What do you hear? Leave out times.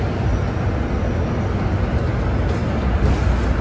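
A city bus driving, heard from inside its cabin near the front: a steady low rumble of road and running-gear noise.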